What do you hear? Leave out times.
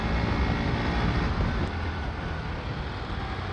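Bajaj Pulsar NS125's single-cylinder engine running at steady road speed, mixed with heavy wind noise buffeting the bike-mounted camera microphone.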